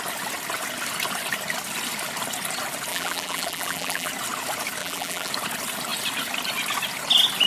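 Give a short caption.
Steady trickling water of a stream or small waterfall.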